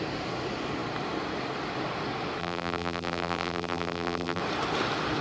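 Ocean surf breaking and washing over a sandy beach: a steady rush of waves, a little louder near the end.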